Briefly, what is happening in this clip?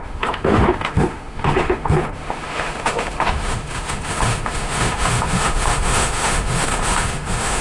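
Mini paint roller rolling paint over a plastered wall: faint, repeated rubbing swishes.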